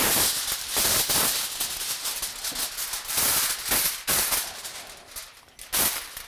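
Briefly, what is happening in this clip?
Heavy-duty aluminium foil being torn from the roll and crinkled as the sheet is handled and spread out.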